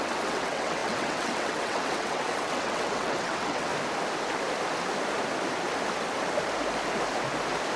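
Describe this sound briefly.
River water rushing steadily over rocks, an even, unbroken wash of noise.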